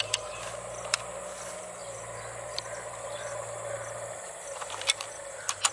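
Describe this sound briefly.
Steady outdoor insect chirring with a constant high thin tone, overlaid by scattered sharp clicks and taps.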